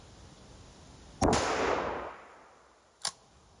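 A single gunshot about one and a half seconds in, echoing away over about a second. Two faint clicks follow near the end.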